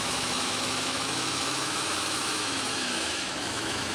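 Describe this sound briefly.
Engine of a C-cab truck-pulling truck running loudly at idle, its pitch lifting and settling gently a couple of times as it is eased back toward the sled.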